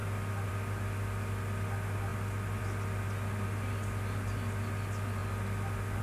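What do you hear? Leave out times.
Steady low hum with a hiss over it and a few faint steady tones, unchanging throughout: background noise of the recording.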